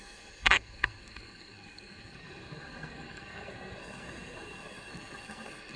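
Muffled underwater ambience heard through a camera's waterproof housing: a steady hiss, with a sharp knock about half a second in and a smaller click just after.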